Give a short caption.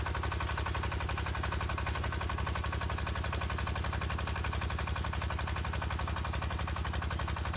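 Single-cylinder engine of a walk-behind rotary tiller running steadily under load as its tines churn the soil, a loud, rapid, even chatter of exhaust beats.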